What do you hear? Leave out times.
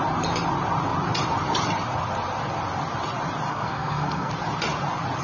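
Chopped garlic and onion sizzling steadily in melted butter in a stainless steel pan.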